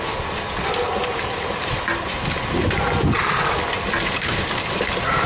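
Team of two draft horses walking and pulling a wagon, scattered hoof knocks on leaf-covered ground. Two brief louder noises stand out, about three and a half seconds in and near the end.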